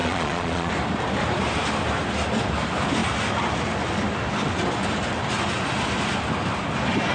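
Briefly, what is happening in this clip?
Covered hopper cars of a freight grain train rolling past close by.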